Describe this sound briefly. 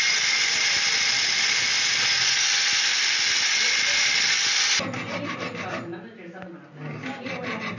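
An angle grinder's abrasive disc grinding the rusty steel end of an antique meat grinder's crank handle, running steadily with a high whine.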